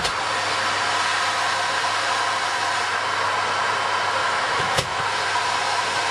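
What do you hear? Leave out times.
Homemade jet engine built from a car turbocharger, running steadily with a loud rushing hiss. A few short sharp knocks stand out over it.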